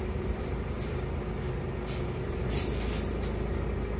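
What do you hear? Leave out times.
City bus engine and drivetrain heard from inside the cabin while under way, their pitch rising and falling as the bus speeds up and slows.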